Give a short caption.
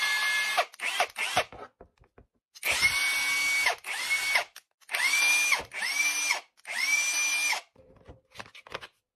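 Cordless brushless impact wrench spinning with no load in about ten short trigger pulls, each run rising quickly to a steady high motor whine and cutting off; a couple ramp up more slowly under partial trigger. The motor draws its power from a DeWalt 20V battery through an adapter.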